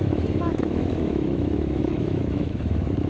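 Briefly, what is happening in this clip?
Race ATV engine running hard on a wooded trail, its pitch rising and falling continuously with the throttle.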